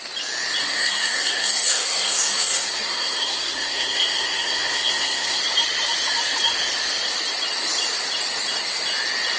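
Steady insect chirring with a short chirp repeating about twice a second, fading in just after a sudden cut at the start.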